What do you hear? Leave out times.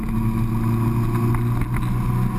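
Yamaha R1 inline-four motorcycle engine running under way, heard from the fuel tank.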